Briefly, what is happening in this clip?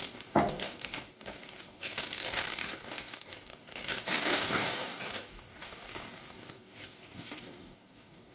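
Clear plastic bag crinkling in irregular bursts as hands open it and pull it back off a set of car window louvers.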